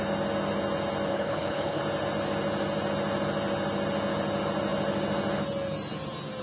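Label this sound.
washing machine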